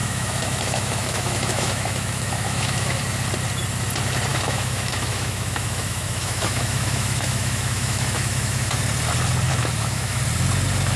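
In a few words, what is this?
SUV engine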